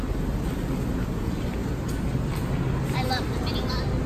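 Small wire shopping cart rolling on a concrete store floor, a steady low rumble from its wheels, with faint voices in the background.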